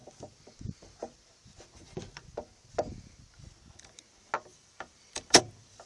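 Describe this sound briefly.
Handling noise: irregular clicks and knocks of an old air pistol being moved about on a wooden table.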